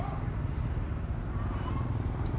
Soundscapes > Urban
Giao Thông Tại Góc Chợ Châu Thành - Market Trafic - Trafico De Mercado
Trafic sound in Chợ Châu Thành. Record use iPhone 7 Plus smart phone 2025.11.20 16:56
motorcycle, trafico, motor, trafic, road, car